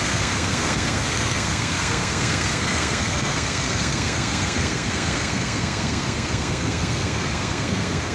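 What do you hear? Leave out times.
Muddy flash-flood torrent rushing steadily, a continuous loud rush of fast water.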